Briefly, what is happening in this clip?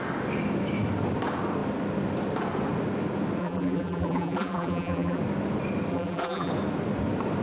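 Squash rally.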